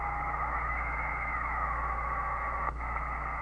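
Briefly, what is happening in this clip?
Receiver audio from a Uniden Grant XL CB radio converted to the 20-meter ham band, being tuned slowly down the band: a steady hiss of static with whistling tones that slide up and down in pitch as the dial moves, over a low hum.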